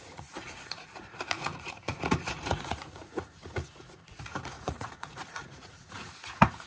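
Hands handling an opened Pokémon booster box and its foil-wrapped packs: soft rustling with scattered small taps and clicks of cardboard and foil, and one sharper tap about six and a half seconds in.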